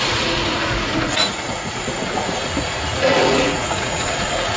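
C17 967 steam locomotive letting off a steady hiss of steam, with a sharp click about a second in and a louder blast of exhaust about three seconds in.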